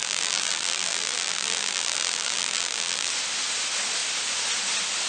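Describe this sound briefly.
Steady rush of a waterfall.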